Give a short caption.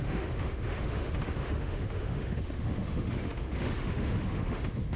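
Wind rushing over the microphone and the rumble of a Nukeproof Mega mountain bike's tyres on a dirt trail as it is ridden fast down the run-in to a jump.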